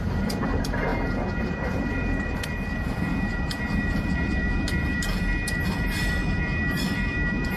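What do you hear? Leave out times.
Union Pacific diesel-electric locomotives rumbling at low speed, wheels clicking and knocking over the rail joints.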